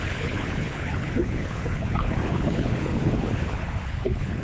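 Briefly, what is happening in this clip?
Rough sea surf washing and breaking over the boulders of a breakwater, a steady rushing, with wind buffeting the microphone and adding a low rumble.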